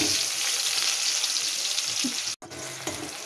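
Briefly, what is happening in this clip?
Chopped onions sizzling in hot oil in a steel kadai.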